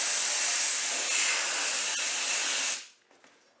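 Compressed-air blow gun with a needle nozzle blasting air in one steady hiss for about three seconds, then cutting off, blowing out a starter motor's needle roller bush. A short click comes near the end.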